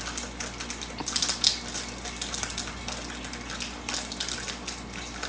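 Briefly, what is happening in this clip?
Fingers picking and tearing at the top of a cardboard Peeps marshmallow box: a run of faint small clicks and crackles.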